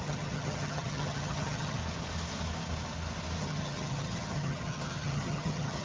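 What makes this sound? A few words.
combine harvester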